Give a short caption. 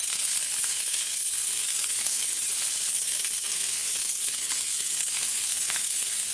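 Steaks searing in hot oil in a stainless steel frying pan, a steady sizzle.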